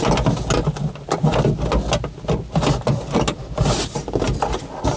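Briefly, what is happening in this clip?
Plastic interior trim being pried with a plastic spudger: irregular clicks, snaps and scraping as the rear-view mirror housing cover is worked down off its clips.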